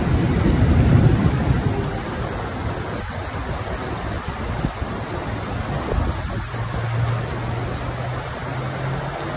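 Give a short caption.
Floodwater rushing along a street: a steady noisy rush of water.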